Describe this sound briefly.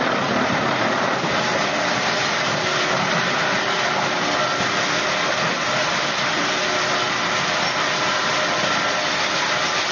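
Large 2113-model industrial wood chipper running under load, chipping wooden pallets: a loud, steady mechanical din.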